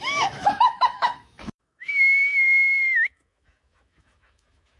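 A single steady high whistle, held for just over a second about one and a half seconds in, its pitch dipping just as it ends. Short vocal sounds come before it.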